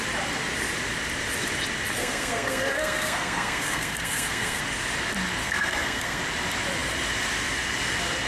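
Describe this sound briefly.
Indoor ambience.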